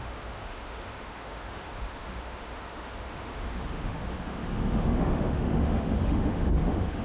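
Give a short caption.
Steady rain falling.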